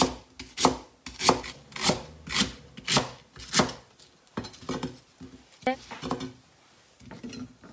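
Kitchen knife slicing a white spring onion diagonally on a cutting board, each stroke knocking on the board about every half second and growing softer and more irregular in the second half.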